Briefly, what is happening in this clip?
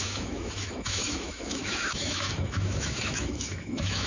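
Hand mixing and squeezing crumbly rice-flour dough, moistened with coconut milk, in a stainless steel bowl: faint, irregular squishing and soft pattering.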